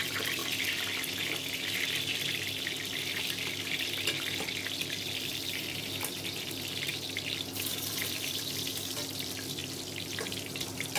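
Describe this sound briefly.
Pork belly cubes sizzling steadily in hot oil in a stainless steel pot, with a few sharp clicks of metal tongs against the pot as pieces are lifted out.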